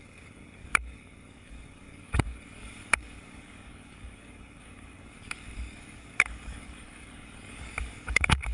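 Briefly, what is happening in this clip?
Off-road vehicle engine running steadily along a rough dirt track, with a drone of wind and engine noise.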